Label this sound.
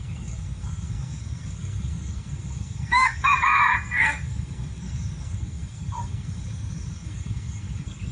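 rooster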